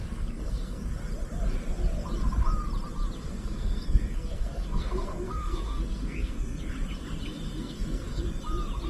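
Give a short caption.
Doves cooing in repeated short phrases of a few falling notes, with smaller birds chirping higher up and a steady low rumble underneath.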